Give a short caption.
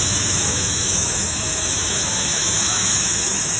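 A steady, loud hiss of noise, strongest in the highs, with no clear separate events.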